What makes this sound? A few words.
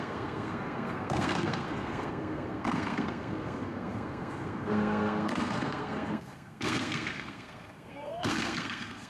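fireworks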